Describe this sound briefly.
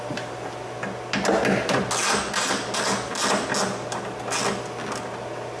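Hand ratchet clicking as it backs out the 8mm bolts that hold a car side mirror to the door.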